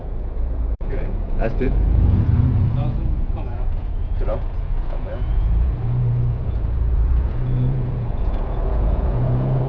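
Diesel engine of a London double-decker bus heard from on board, a low drone that swells and eases as the bus moves off and drives on, with passengers' voices over it.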